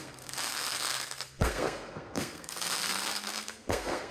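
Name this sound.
firework cake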